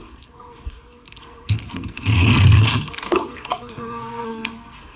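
A small die-cast toy car rolling down a ramp and dropping into a swimming pool: a noisy rush about two seconds in that lasts about a second, then a sharp plop.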